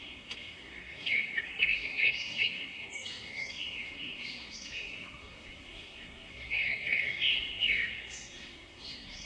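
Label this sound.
bird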